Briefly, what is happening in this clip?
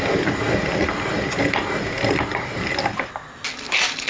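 A few knocks as a rotary cheese grater is set up.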